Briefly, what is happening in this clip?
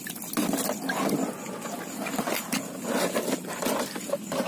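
Water splashing and trickling as a hand rummages through a pile of freshly caught mullet in shallow water in the bottom of a fishing boat, washing the catch.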